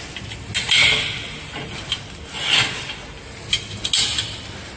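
A hex key turning a screw to fix the base of an upright post to a metal bracket: scattered metal clicks and scrapes, the loudest about a second in and about four seconds in.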